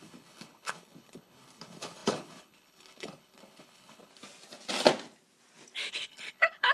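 Dog tearing at a treat box with its mouth: irregular rustling and crackling with a few louder knocks, the strongest about five seconds in. Near the end, a brief high-pitched sliding sound.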